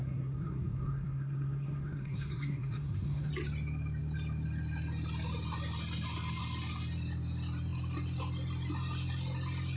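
Motorcycle engine running steadily at cruising speed, with wind and road rush that grows louder about two and a half seconds in.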